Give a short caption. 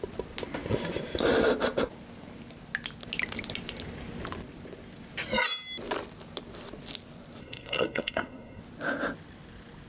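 Kitchen sounds of a giant hamburg steak being unmolded and cut: scattered clinks, taps and knocks of a steel bowl, utensils and a plate.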